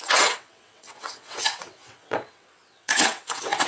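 Short scraping, rustling strokes of hand work over an opened laptop on a bench, with one sharp tap a little after two seconds in.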